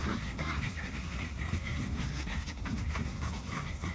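A dog panting in a steady rhythm, a few breaths a second.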